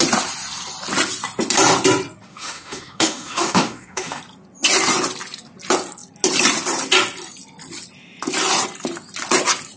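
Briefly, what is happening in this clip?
Metal spoon scraping and knocking irregularly against a large metal cooking pot as raw chicken pieces are stirred into fried onion and tomato, with the wet squelch of the meat.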